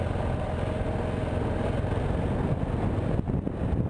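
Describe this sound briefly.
KTM 690 Enduro R's single-cylinder engine running under way as the bike rides along a dirt track, heard loud and close from a helmet-mounted camera.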